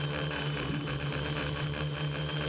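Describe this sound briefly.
Tricopter's electric motors and propellers whining steadily, heard close up from the craft's onboard camera.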